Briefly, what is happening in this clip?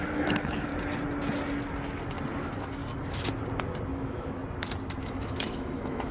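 An engine passing at a distance.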